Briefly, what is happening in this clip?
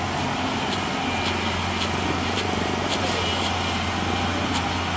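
Hyundai crawler excavator's diesel engine running steadily under hydraulic load as the machine swings its boom and raises a bucket of soil, a constant low drone, with scattered sharp clicks.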